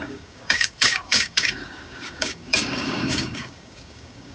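Metal palette knife dabbing and scraping thick acrylic paint on a paper tag: a handful of light clicks, then a short scrape about three seconds in.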